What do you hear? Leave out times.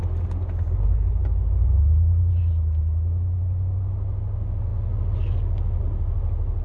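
Chevrolet Silverado plow truck running with a steady low rumble, its pitch dipping and climbing again a few times as the truck changes speed. A few faint ticks sound now and then.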